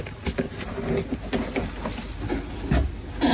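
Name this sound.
sneaker handling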